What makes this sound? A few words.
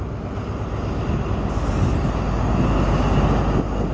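diesel locomotive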